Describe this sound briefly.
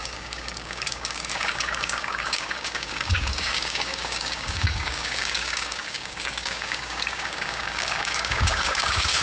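Eggs being cracked into hot oil in a nonstick skillet, with a few dull knocks.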